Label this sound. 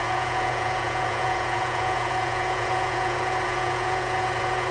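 metal lathe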